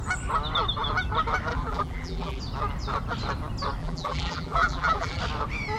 Soundscapes > Nature
An ambience recording at Middleton Lakes, Staffordshire. Day time. Recorded with a Zoom F3 and 2 Em272Z1 Omni directional mics.
birds, field, nature, recording